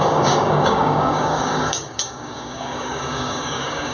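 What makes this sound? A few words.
gas hob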